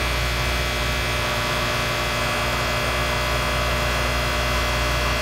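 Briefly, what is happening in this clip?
Steady low hum of running aquarium equipment, unchanging throughout.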